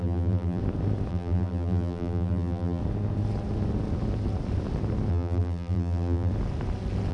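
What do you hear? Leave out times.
A small aircraft's motor and propeller, recorded by the camera on board, running steadily with wind rushing past.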